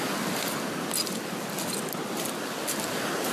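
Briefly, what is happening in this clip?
Small waves washing onto a beach: a steady rush of surf with scattered, irregular sharp clicks and crackles.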